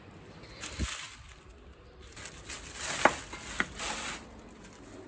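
Thin plastic carrier bag rustling as a hand rummages in it, with two sharp clicks about a second apart near the middle.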